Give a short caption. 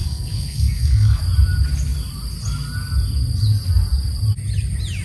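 Outdoor rural ambience: birds chirping in short repeated calls over a steady high-pitched drone and a low, fluctuating rumble, with a few sharp clicks.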